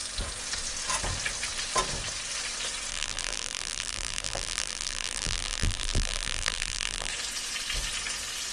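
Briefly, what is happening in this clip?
Sizzling on the stove as spinach is stirred in a stainless steel pot with silicone-tipped tongs, with scattered clicks of the tongs against the pot.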